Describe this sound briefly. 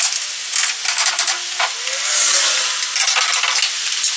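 Rapid clicks and clatter from a fibreglass wheel arch being handled, offered up to a steel wing and clamped with locking pliers.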